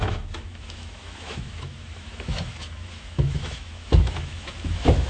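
Footsteps and knocks on old wooden floorboards in a small room, with a few heavier thumps in the second half.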